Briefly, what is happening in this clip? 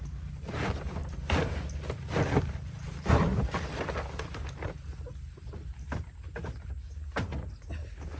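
Irregular knocks and rustling.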